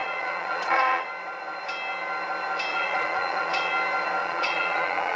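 HO-scale model diesel locomotive's sound system giving two short horn blasts, one at the start and one about a second in, over a steady diesel engine sound. A faint click repeats about once a second.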